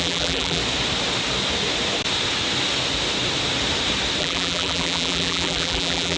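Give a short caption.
Waterfall pouring steadily over a rock ledge into a shallow pool: an even, unbroken rush of falling water with a bright hiss and no other sounds.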